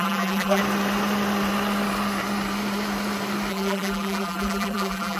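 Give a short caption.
Mondial electric blender running steadily at speed, grinding chopped fresh coconut with water, its motor giving a steady hum under the whir of the blades.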